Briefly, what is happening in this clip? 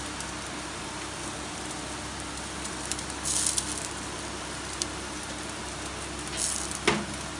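Commercial gas-fired yakitori grill burning with lump charcoal on it.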